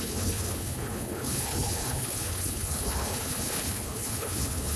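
Garden hose spraying a jet of water onto wet paving tiles, a steady hiss.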